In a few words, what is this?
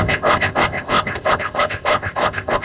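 coin scratching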